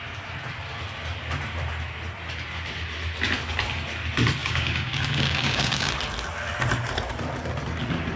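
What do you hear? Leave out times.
00 gauge model train running on the track: a steady motor hum with wheel rumble and clicks over the rail joints.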